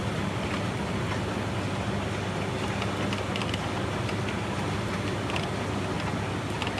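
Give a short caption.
Kopack 250 machine running steadily: a continuous mechanical hum with a low drone and faint scattered ticks.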